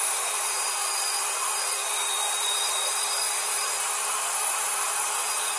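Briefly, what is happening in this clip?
Porter-Cable corded drill running steadily, turning a priming shaft that drives the oil pump of a Ford 302 V8 to push break-in oil through the engine and build oil pressure.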